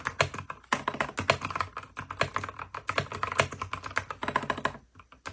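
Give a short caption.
Fast typing on a mechanical keyboard.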